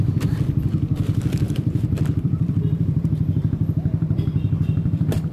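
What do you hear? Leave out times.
A motorcycle engine running steadily while the bike rides along a street, heard from on the bike, with scattered knocks.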